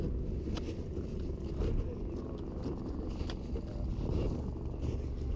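Steady low rumble of wind on the camera microphone, with scattered sharp clicks and knocks of gear being handled.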